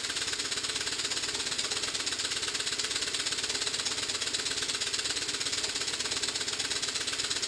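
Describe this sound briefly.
Stuart 4A steam engine running steadily under load, its exhaust steam hissing out in a rapid, even chuff as it drives a generator.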